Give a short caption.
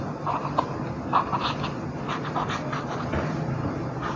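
Cotton bud rubbing over charcoal shading on drawing paper, blending it in short, irregular strokes.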